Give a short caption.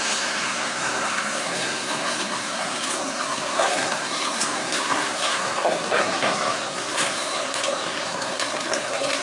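Beaten eggs sizzling as they fry in a hot frying pan, with the spatula scraping and tapping against the pan now and then.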